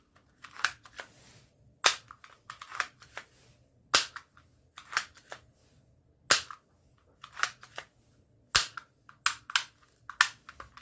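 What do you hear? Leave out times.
Spring-powered plastic toy airsoft guns being cocked and fired: an irregular string of sharp clicks and snaps, several dozen of them, with a few longer rasps in between.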